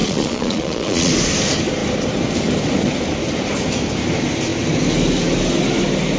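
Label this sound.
mango pieces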